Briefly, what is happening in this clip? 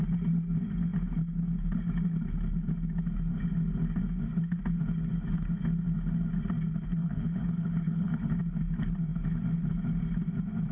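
Super DN ice boat's runners skating over hard lake ice at speed, carried through the hull to the onboard camera as a loud, steady low hum over a rough rumble.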